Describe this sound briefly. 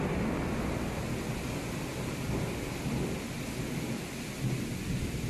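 Heavy rain falling steadily, with thunder.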